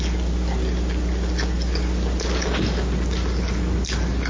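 A person chewing a mouthful of creamy pasta and panko-breaded vegan chicken, with faint scattered short mouth clicks, over a steady low electrical hum.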